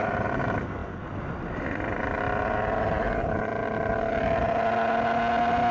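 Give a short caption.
88cc pit bike's single-cylinder four-stroke engine pulling up through the gears.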